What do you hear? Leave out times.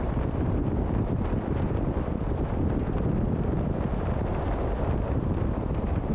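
Steady wind buffeting the microphone at sea, a continuous low rumble, with the sea washing beneath it.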